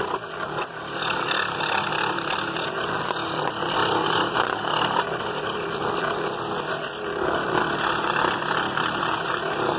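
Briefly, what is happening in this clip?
Scroll saw running with a number 5 blade, cutting a small star shape through a stack of hardwood a little over half an inch thick.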